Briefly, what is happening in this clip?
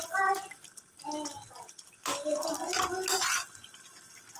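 Metal spoon stirring soup in a metal pot, scraping and clinking against the pot several times.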